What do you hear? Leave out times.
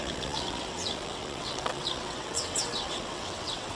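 Birds chirping.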